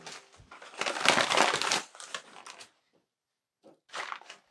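Rustling and crinkling noises in a few short bursts, the loudest lasting about a second from about a second in, with smaller ones near the end.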